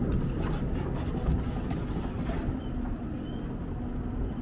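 Hyundai 290LC crawler excavator's diesel engine running under load as its steel tracks travel over the trailer deck, the tracks squealing and clicking for the first two and a half seconds, then just the steady engine rumble.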